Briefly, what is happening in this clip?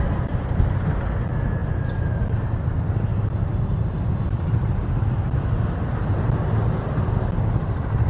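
Motorcycle riding through heavy city traffic: steady engine and road rumble from the bike, with cars, trucks and a bus running close alongside.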